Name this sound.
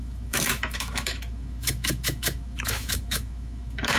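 scraping tool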